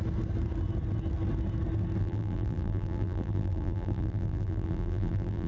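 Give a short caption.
A steady low rumble with a faint held hum above it, unchanging in level.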